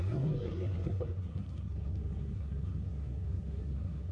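Car engine starting up, revving briefly as it catches, then settling into a steady idle.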